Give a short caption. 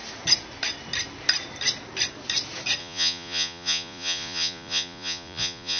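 A steel knife being sharpened by hand.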